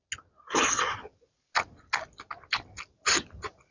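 Close-miked wet chewing of a mouthful of rice and fish curry: lip smacks and mouth clicks at irregular intervals, with a short breathy burst about a second in and another near the end.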